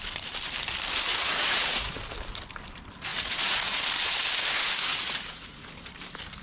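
Rustling, crinkling noise in two swells, one starting about a second in and a longer, louder one from about three and a half to five and a half seconds in.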